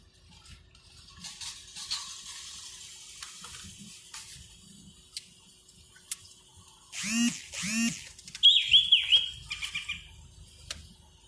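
Two short squeaky calls about seven seconds in, followed by a quick run of high, falling chirps, over a faint low cabin rumble with scattered small clicks.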